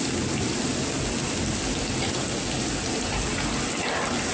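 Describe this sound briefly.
Grated garlic, green chillies and curry leaves sizzling steadily in hot oil in a kadhai, with turmeric just stirred in: the tempering for kadhi, the garlic being lightly browned. A few faint clicks of a utensil against the pan.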